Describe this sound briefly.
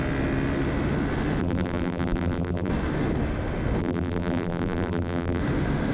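Radio-controlled model airplane's motor running.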